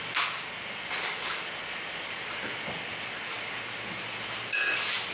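Painting tools clinking against hard containers: a small tap about half a second in and a sharp, ringing clink near the end, over low room noise.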